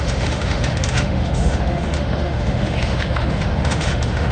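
Light rustling and scattered soft clicks as a plastic bag of drills and sticker sheets are slid back into a small cardboard box and its top is closed.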